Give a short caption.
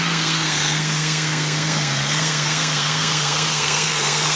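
Super Farm pulling tractor's diesel engine running flat out under load while dragging the weight-transfer sled.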